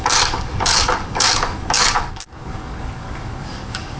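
Ratchet wrench with a 24 mm socket clicking in short, even strokes about half a second apart, four times, as it loosens a fitting on the engine's valve cover, then stopping about two and a half seconds in.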